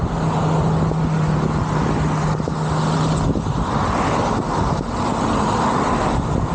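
A car driving on a road, heard from a microphone on its roof: a continuous rumble of tyres and road noise with surrounding traffic, and a steady hum from about half a second in to nearly three and a half seconds in.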